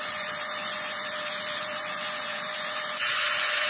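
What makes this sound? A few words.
drill press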